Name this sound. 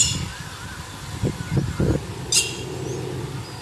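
lapwing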